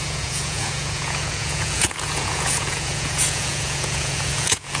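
Rice sheaves beaten by hand against a wooden threshing board, several separate thumps over the steady drone of a motorised rice thresher's engine running.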